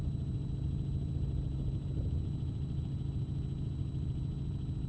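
Steady low rumble of a helicopter heard from inside its cabin, with a faint, high-pitched steady tone over it.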